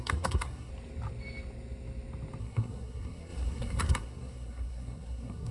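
Keystrokes on a computer keyboard as numbers are typed in: a few faint, scattered taps and short runs of two or three.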